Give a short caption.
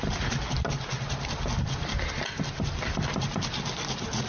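The back of a blunt bait knife scraping the scales off a King George whiting on a cutting board.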